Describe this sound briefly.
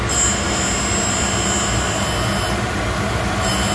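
Boyar Schultz Challenger Deluxe surface grinder running, its wheel grinding a light half-thousandth cut off a steel workpiece under a steady motor hum.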